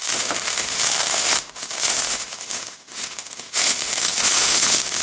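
Clear plastic crinkling as a waterproof phone pouch is handled and turned over, in three spells of a second or so each.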